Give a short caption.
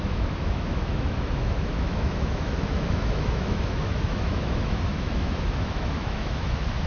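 The Kettle River running high in flood: a steady, deep rush of fast water with no breaks.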